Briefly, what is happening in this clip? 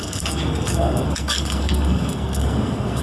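Bicycle being pushed over stone paving: scattered light clicks and rattles over a low steady rumble.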